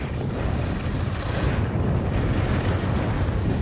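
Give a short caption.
Wind buffeting the microphone of a skier's camera during a fast descent, mixed with the hiss and scrape of skis on groomed snow.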